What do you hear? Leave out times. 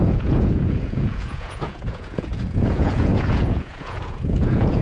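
Loud, rough rumble of an off-road bike ride down a rocky dirt trail: wind buffeting the helmet-camera microphone and the bike rattling and jolting over rocks, easing briefly a few times.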